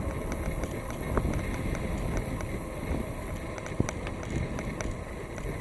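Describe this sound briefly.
Steady wind rush on the microphone of a bicycle in motion, with scattered light ticks.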